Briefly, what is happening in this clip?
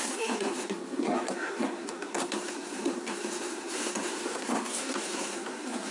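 A screwdriver and small screws clicking, tapping and scraping against a metal mounting plate and the perforated metal cases of switching power supplies, in irregular clicks over a steady low hum.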